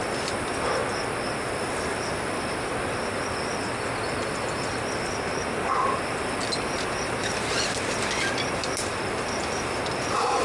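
Insects trilling steadily at a high pitch over outdoor ambient hiss, with a few brief short sounds and sharp clicks.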